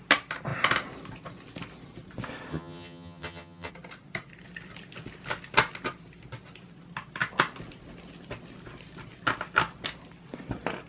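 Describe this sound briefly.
Irregular small clicks and taps, single and in quick clusters, from a mini Phillips screwdriver working the screws out of a Dell Latitude E6520 laptop's plastic back cover.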